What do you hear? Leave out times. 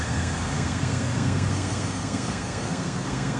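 Metro station platform noise: a steady low rumble and hiss.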